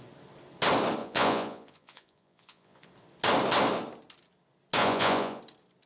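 Taurus G3C 9mm pistol firing six shots in three quick pairs, each pair a second and a half to two seconds after the last, echoing in an indoor range.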